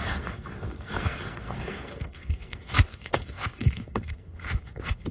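Knife scraping and cutting the stem of a freshly picked porcini mushroom: a run of faint short scrapes and clicks, coming thicker in the second half.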